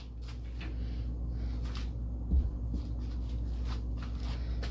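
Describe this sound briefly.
Handling noise as a camera is picked up and turned around.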